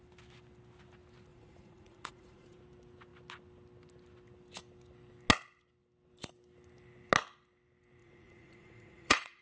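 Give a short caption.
Oxyhydrogen (HHO) gas bubbling up through water is lit by a lighter flame and goes off in sharp, loud pops.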